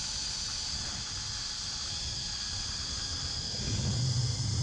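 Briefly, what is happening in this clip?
Zip line trolley's pulley wheels whirring along the steel cable.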